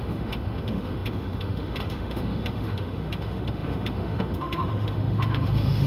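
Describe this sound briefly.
Car interior noise while driving on a wet road in rain: a steady engine and tyre hum with many light, sharp ticks of raindrops hitting the car.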